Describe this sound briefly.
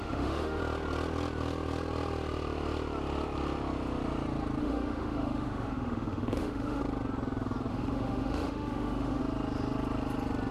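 ATV engine running steadily under way.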